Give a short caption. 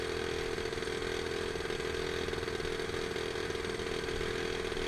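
Small Honda dirt bike's single-cylinder four-stroke engine running under way, held at a steady pitch with no revving up or down.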